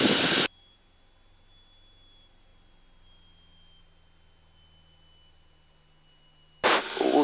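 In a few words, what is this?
headset microphone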